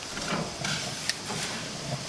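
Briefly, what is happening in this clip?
Metal pizza peel scraping and clattering against the oven's stone floor and steel front lip as a pizza is slid in, in several short scrapes.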